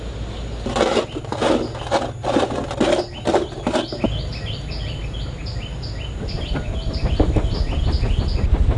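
A quick cluster of sharp knocks and scrapes, then a bird calling a fast run of short chirps, each dropping in pitch, about two or three a second, over a low steady background rumble.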